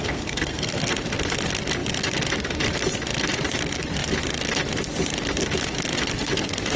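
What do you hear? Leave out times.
Land Rover Series III driving over a loose gravel and stone track: the engine runs steadily under a continuous dense crackle of stones crunching under the tyres.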